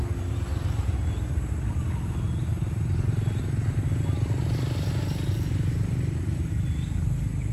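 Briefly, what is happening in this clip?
Outdoor field ambience: a steady low rumble.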